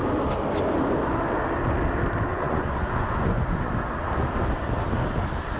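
Loud, steady rush of wind and road noise on the microphone of an electric bike riding along a city street, with car traffic alongside.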